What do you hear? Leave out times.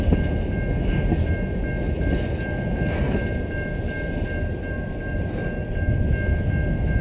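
Freight train cars rolling past at close range: a steady rumble of steel wheels on rail, with a few clanks now and then. A steady high-pitched ringing tone carries on throughout.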